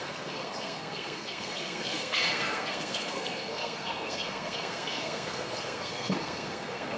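A bird calling in a rapid series of short falling notes, about three a second, which fade out about four and a half seconds in, over faint forest ambience. A single sharp click about two seconds in is the loudest sound, with a soft knock later.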